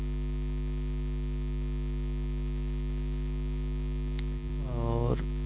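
Loud, steady electrical mains hum: a low drone with a stack of steady overtones, picked up on the recording. A single brief click sounds about four seconds in.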